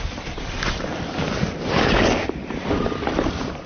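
Outdoor street noise with wind on the microphone: a steady rushing hiss that swells into a loud rush about two seconds in, then a few sharp clicks near the end.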